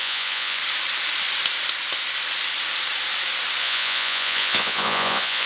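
Onion, green onion and radish sizzling steadily in hot oil in a stir-fry pan, with a couple of light clicks partway through and a short rustle near the end.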